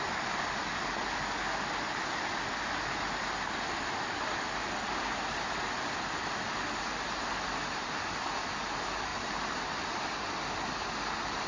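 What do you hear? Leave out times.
Fountain jets in a pond splashing steadily: a constant rush of falling water.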